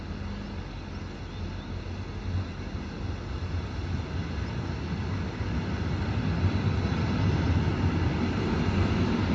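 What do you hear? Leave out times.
Passenger train pulling out of a station, heard from one of its coaches.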